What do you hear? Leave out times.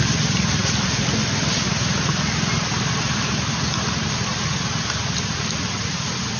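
Steady outdoor background: a low rumble with a constant high-pitched whine, and a few faint ticks.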